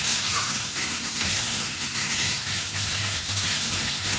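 Chicken sizzling on an electric tabletop grill: a steady frying hiss over a low, even electrical hum.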